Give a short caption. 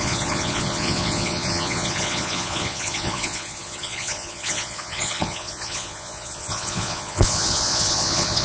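Condensate water pouring steadily out of a PVC drain pipe and splashing onto wet ground, as water is pulled out of an overflowed secondary drain pan.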